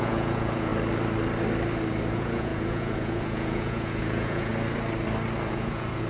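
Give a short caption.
Walk-behind petrol lawn mower engine running steadily while cutting grass.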